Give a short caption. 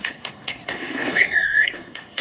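Rose-ringed parakeet (Indian ringneck).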